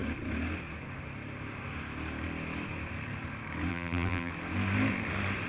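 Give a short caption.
ATV engine running under load, its pitch rising and falling repeatedly as the throttle opens and closes.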